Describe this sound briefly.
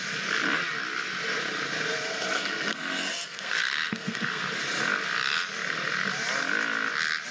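Husqvarna FX 350 four-stroke single-cylinder dirt bike engine revving up and down as it is ridden hard off-road, with scattered knocks.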